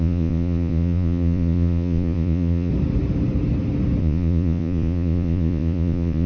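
Cessna 180's six-cylinder piston engine and propeller droning steadily in cruise flight, heard from inside the cabin as an even low rumble with a steady hum.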